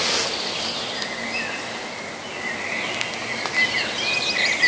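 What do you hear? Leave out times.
Small songbirds singing, with short repeated chirps and trills.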